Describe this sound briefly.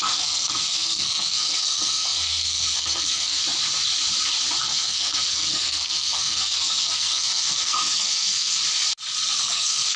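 Fish sizzling as it fries in hot oil in a wok, a steady hiss.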